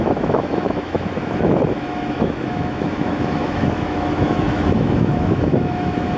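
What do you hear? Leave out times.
Large container ship passing close by.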